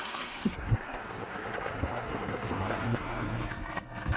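Wind buffeting the microphone over a steady wash of surf, with two short thumps about a second in.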